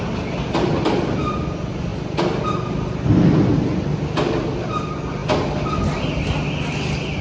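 Factory floor noise: a steady machinery hum with irregular metallic knocks and clanks, several leaving a short ring, and a louder thud about two and a half seconds in.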